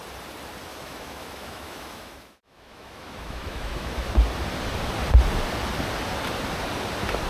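Wind rushing over the microphone, getting louder after a short break, with heavy low buffeting and two sharp gusts about halfway through.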